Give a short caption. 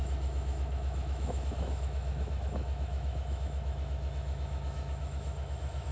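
Union Pacific SD70ACe diesel-electric locomotive, running as a mid-train distributed power unit, passing close by with its EMD 16-cylinder two-stroke engine running: a steady low drone over wheel and rail noise.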